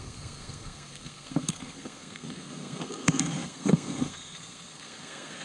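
Handling noise aboard a fishing kayak as a small bluegill is being handled: a couple of sharp clicks, then two short dull knocks, over a low background rustle.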